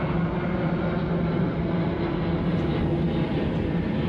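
Bombardier M7 electric multiple-unit train standing at the platform, its equipment giving a steady, loud low hum.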